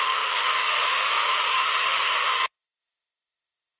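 Steady TV static hiss that cuts off suddenly after about two and a half seconds.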